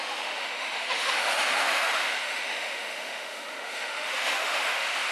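Small sea waves washing and lapping close by, swelling louder, easing off and swelling again.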